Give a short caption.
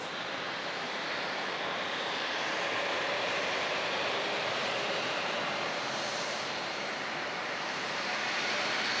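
Jet airliner engines running on the ground: a steady rushing hiss with a whine.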